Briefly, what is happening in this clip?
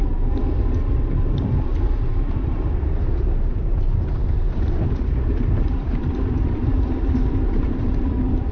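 E-bike rolling over a brick-paved street: a steady, loud low rumble from the tyres and frame vibrating on the pavers.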